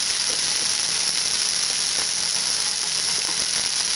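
A pork roast sizzling in hot olive oil in an open pressure cooker, a steady high hiss.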